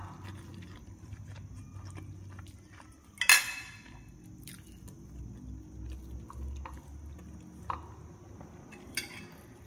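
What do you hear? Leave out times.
Someone eating with their hand from glass dishes: soft chewing and mouth sounds.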